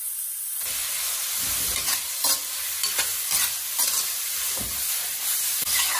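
Zucchini strips stir-frying in a hot wok: a steady sizzle, with a metal ladle scraping and clacking against the pan every half second or so as the vegetables are tossed.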